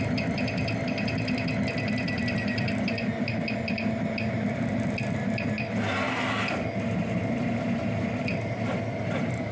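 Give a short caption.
Monoprice Select V2 (Prusa i3-style) 3D printer running a print: a steady hum with rapid, stuttering buzzes from the stepper motors as the print head moves.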